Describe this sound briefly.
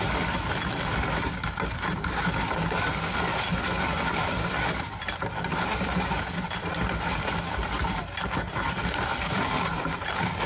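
Hand-cranked metal meat grinder turning steadily as it grinds jackfruit: a continuous crunching grind with frequent small clicks.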